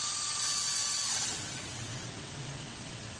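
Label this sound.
power tool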